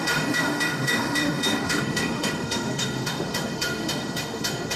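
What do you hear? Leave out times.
A RACO mechanical crossing bell ringing in a rapid, steady rhythm while the crossing is occupied, over the rumble and clatter of freight hopper cars rolling past.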